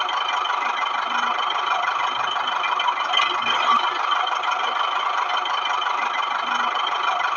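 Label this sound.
engine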